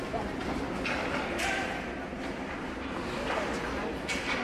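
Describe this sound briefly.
Ice hockey play in a rink: scattered sharp clacks and thuds of sticks, puck and boards, with voices calling in the large, reverberant arena.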